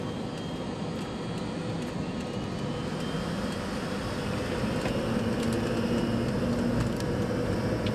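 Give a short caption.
McDonnell Douglas MD-88's rear-mounted Pratt & Whitney JT8D turbofan engines heard from inside the cabin during the takeoff roll.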